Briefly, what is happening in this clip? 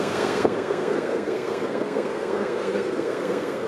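Steady rush of churning water and wind at the stern of a large passenger ferry under way: the ship's wake, with wind blowing across the microphone.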